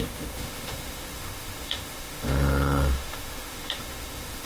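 A few sharp single clicks at a computer, about two seconds apart, as the mouse and keyboard are worked. A short, steady hum sounds once about halfway through.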